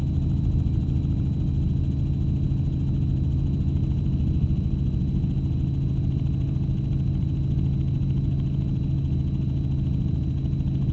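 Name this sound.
aircraft engine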